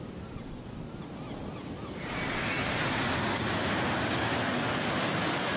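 Ocean surf washing in, with a few faint chirps, then a louder, steady rushing roar from about one and a half seconds in.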